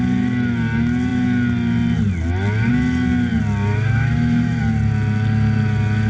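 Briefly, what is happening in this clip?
Snowmobile engine running hard through deep powder snow, its revs climbing, holding and dropping again and again as the throttle is worked, with a few deep dips in pitch.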